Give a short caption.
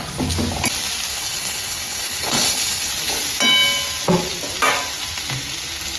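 Eggplant pieces frying in oil in a metal wok, sizzling while a metal spatula stirs them, with repeated clinks and scrapes of the spatula against the pan.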